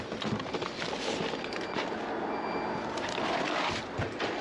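Cardboard boxes of frozen vegetables and plastic food packaging rustling and knocking together as gloved hands rummage through them in a plastic wheelie bin, with many short sharp clicks, busiest a little past the middle.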